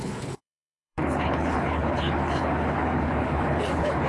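Shop background noise, cut off suddenly by about half a second of dead silence, then the steady, loud, deep cabin noise of a jet airliner in flight.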